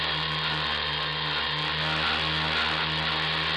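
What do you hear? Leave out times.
Tricopter's three electric motors and propellers running steadily, heard close on the craft's own camera microphone.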